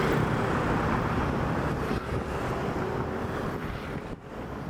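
Motor vehicle running, with road and wind noise and a low engine hum, gradually dying away.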